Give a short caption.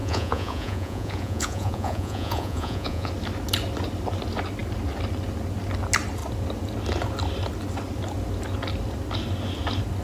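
Close-miked chewing and wet mouth sounds of a person eating soft beef-and-tomato stew.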